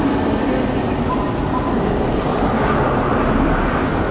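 Steady din of a crowded city street: traffic noise and many people in the road below, blended into a continuous roar with no single voice standing out.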